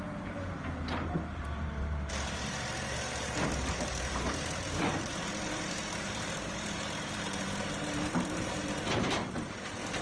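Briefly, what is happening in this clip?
Caterpillar E200B crawler excavator's diesel engine running and changing pitch as the boom, arm and bucket are worked.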